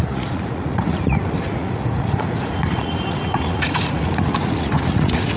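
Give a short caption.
A basketball bouncing on asphalt and players' running footsteps.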